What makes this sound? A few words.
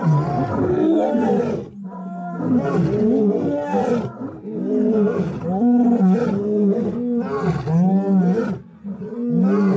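lion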